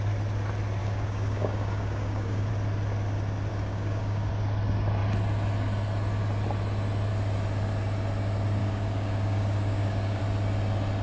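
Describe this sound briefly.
A heavy diesel truck running with a steady low engine drone as it approaches slowly.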